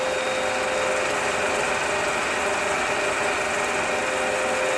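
Vintage film projector running: a steady mechanical whir with a constant hum.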